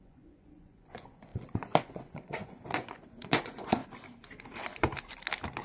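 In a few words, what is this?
plastic wrap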